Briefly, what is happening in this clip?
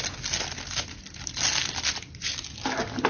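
Clear plastic packaging bag crinkling and rustling in irregular bursts as it is handled and a radio antenna is pulled out of it.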